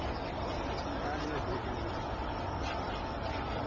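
Steady low outdoor noise with faint, distant voices.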